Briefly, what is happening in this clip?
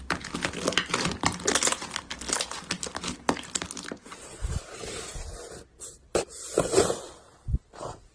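Hands squeezing and kneading soft slime in a bowl: a dense run of wet squelching clicks and small pops.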